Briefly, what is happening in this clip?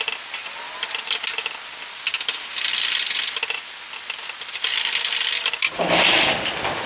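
Screwdriver work on a foam RC plane's plastic float mounts: scattered clicks and short scraping, rasping bursts as screws are driven.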